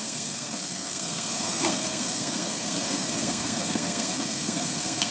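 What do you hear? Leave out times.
Weak stream of water from a garden hose spraying onto a burning microwave and toaster oven, a steady hiss and sizzle.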